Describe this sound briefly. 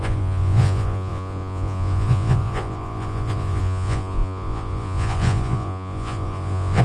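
Portable cement mixer running, its drum turning steadily with a low hum as a freshly watered four-to-one sand and cement mortar mix tumbles inside. Occasional knocks.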